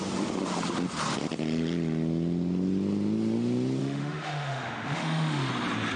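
A Mitsubishi Lancer Evolution rally car's engine runs hard under acceleration, its pitch climbing steadily, then breaking off about four seconds in and climbing again near the end. About a second in there is a brief loud rush of noise.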